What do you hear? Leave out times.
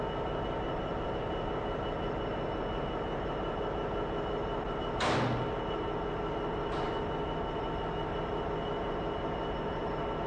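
Class 66 diesel-electric locomotive's two-stroke EMD V12 engine idling at a standstill: a steady drone with several held tones.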